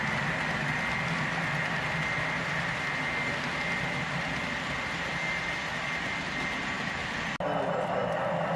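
Model freight train running past on the layout's track: a steady rolling rumble with a constant high whine. A little over seven seconds in, the sound cuts abruptly to a different steady running drone.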